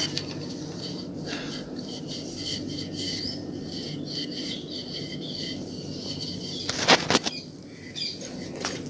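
Wooden rolling pin rolling out flour dough on a stone board: faint rolling and rubbing, with two sharp knocks close together about seven seconds in.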